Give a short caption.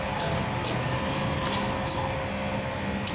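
Hands scrubbing and squeezing raw pig vagina with a cut lime half in a wet plastic tub: scattered wet clicks and squelches of skin on slippery meat, over a steady motor hum.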